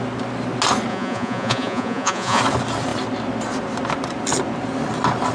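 Plastic clicks and taps from a thin plastic cutting-mat sheet being set in place on a plastic paper trimmer: a sharp click about half a second in, a short scraping slide around the middle, and a couple more clicks near the end.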